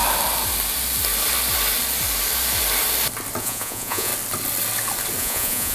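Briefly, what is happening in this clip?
Cubes of Wagyu beef sizzling as they sear in a nonstick frying pan, with small clicks as metal tongs turn them.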